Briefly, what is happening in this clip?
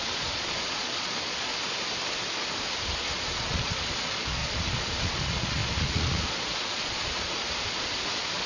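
Small waterfall pouring into a rock pool: a steady rushing hiss of falling water.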